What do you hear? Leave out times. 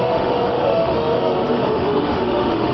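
Inside a 2009 New Flyer DE41LF hybrid bus with an Allison EP hybrid drive and a Cummins ISL diesel, under way.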